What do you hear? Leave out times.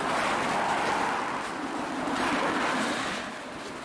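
Cars passing on the street.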